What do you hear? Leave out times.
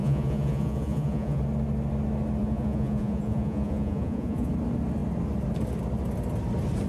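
The Scania DC09 five-cylinder diesel of a Scania OmniCity bus running under way, heard from inside the saloon near the back.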